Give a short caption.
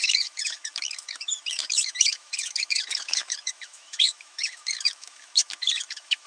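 Rapid, high-pitched, squeaky chatter with no low end, like voices sped up into a chipmunk-style fast-forward effect.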